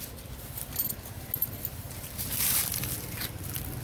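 Light rustling and small clicks, with a short louder rustle about two and a half seconds in, over a steady low hum.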